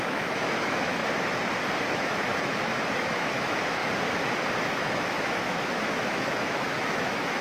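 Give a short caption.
Fast-flowing shallow stream rushing over stones, a steady, even rush of water.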